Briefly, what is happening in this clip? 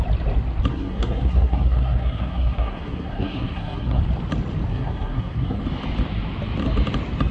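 River ambience: a steady wash of moving water with low wind rumble on the microphone, and a few small scattered clicks.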